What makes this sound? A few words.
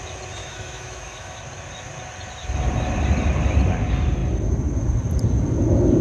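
train horn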